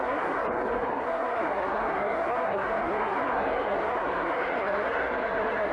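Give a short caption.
Powered parachute's engine and propeller droning steadily in flight, mixed with wind rush.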